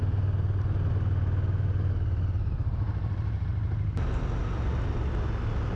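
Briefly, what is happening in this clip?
KTM 1290 Super Duke R V-twin engine running steadily at low road speed, heard from onboard, mixed with wind and wet-road noise.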